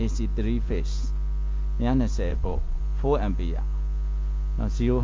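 Steady electrical mains hum, loud and constant, with a man's voice speaking in short phrases over it.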